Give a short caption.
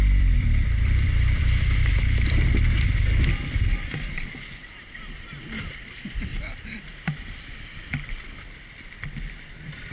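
BMW R1200GS Adventure's boxer-twin engine revving hard, rising and falling in pitch.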